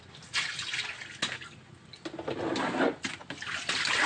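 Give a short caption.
Water being scooped and poured from a plastic bucket, splashing, with a few light knocks of plastic.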